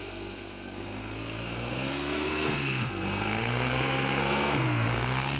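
Yamaha Raptor ATV engine revving through snow, steady at first, then rising in pitch and getting louder from about one and a half seconds in as the quad comes close. The engine note dips briefly twice, about halfway through and near the end.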